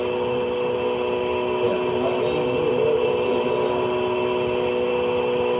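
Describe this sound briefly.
Open railroad dispatcher's telephone line between calls, heard on a 1970s cassette recording: a steady hum of several held tones over hiss.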